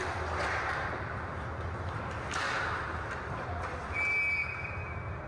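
Ice hockey play: sticks and puck knocking, with a sharper crack and a hiss of ice about two and a half seconds in. Then a referee's whistle blows one steady high blast for about a second, stopping play.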